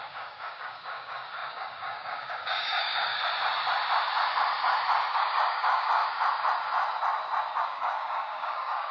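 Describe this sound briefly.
HO scale model steam locomotives running with rapid, steady steam chuffing from their small onboard sound speakers, together with the clatter of the trains on the track.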